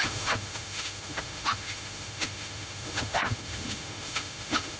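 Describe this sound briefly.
Chef's knife knocking and scraping on a wooden cutting board as bell peppers are trimmed of their white pith and seeds: scattered sharp knocks.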